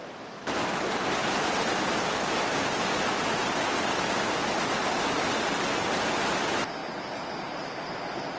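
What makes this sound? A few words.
river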